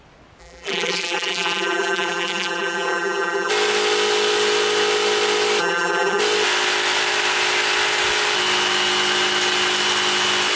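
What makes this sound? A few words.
jigsaw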